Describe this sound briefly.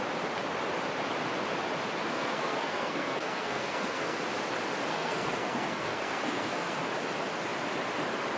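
Fast, turbulent mountain river rushing, a steady churn of water with no pauses.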